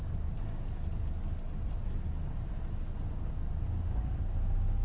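Sailboat's inboard engine running steadily, getting louder about four seconds in, as it motors ahead in gear against the spring line to pull the boat in alongside the pontoon.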